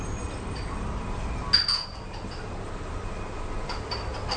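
Restaurant tableware clinking: one sharp clink about one and a half seconds in and a few lighter clinks near the end, over a steady low background rumble.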